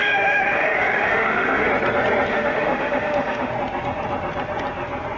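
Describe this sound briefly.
Electric garden-railway model train rolling past: a dense running rattle of wheels on the track with a gliding whine.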